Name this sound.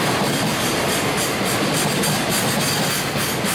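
freight train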